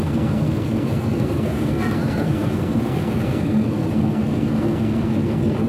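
Steady low rumble and hum inside a Peak Tram funicular car running along its cable-hauled track, with faint voices in the cabin.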